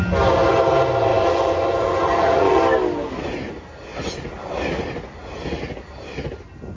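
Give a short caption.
Grade-crossing warning bells ringing as a passenger train approaches and sounds its horn in several blasts.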